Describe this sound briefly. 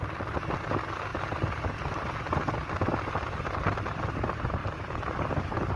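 Steady crackling, hissing noise inside a moving car, from the tyres on the road and the car driving along.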